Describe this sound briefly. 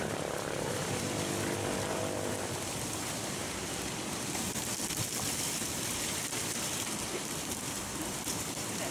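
Steady rushing noise of a fire hose spraying water onto a burning grass fire, with a motor running underneath.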